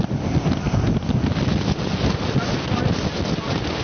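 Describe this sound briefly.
Strong storm wind buffeting the microphone over heavy surf breaking on the shore, the gusts driven by Hurricane Sandy's outer winds.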